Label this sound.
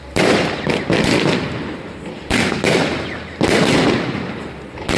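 fireworks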